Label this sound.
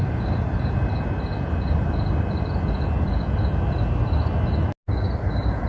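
cricket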